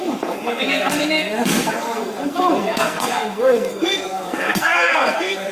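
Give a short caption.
Boxing gloves smacking into Thai pads: about six sharp, irregularly spaced strikes.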